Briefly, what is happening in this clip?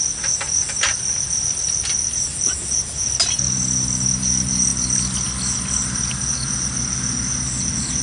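Crickets chirping in a steady, fast-pulsing trill.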